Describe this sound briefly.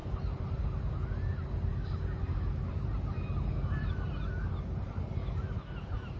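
A flock of birds calling over and over in short, bending notes, over a steady low rumble of wind.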